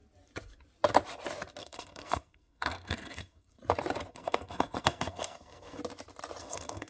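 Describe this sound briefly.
Cardboard box and clear plastic packaging handled: bursts of scraping and rustling as a diecast model is pressed into its plastic tray and the box is worked shut.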